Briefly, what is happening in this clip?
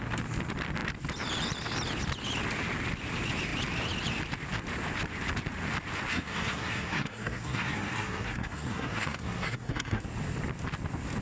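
Strong wind buffeting the microphone aboard a fast-moving boat, a steady low rumble with rushing water, broken by constant crackling where jacket fabric flaps against the mic.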